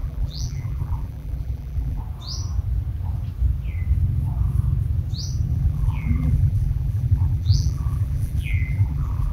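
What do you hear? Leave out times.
A bird calling over and over.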